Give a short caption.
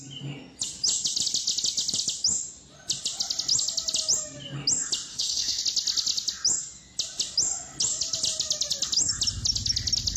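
Kolibri ninja (van Hasselt's sunbird) singing: rapid, high-pitched chattering trills in long bursts broken by short pauses.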